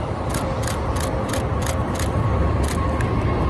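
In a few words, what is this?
jet airliner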